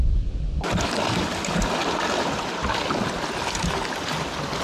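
Water lapping and trickling against a boat's hull, an even noise with scattered faint ticks, starting abruptly about a second in after a low rumble.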